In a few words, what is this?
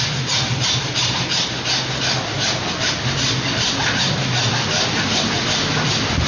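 hacksaw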